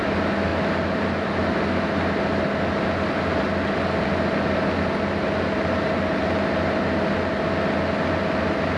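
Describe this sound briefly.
Sightseeing boat's engine running steadily underway: an even drone with a steady whine and a fast low throb.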